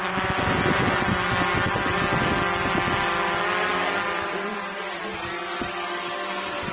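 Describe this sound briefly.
MJX Bugs B4W brushless quadcopter hovering in place, its four propellers making a steady multi-tone buzz whose pitch shifts a little as the motors adjust.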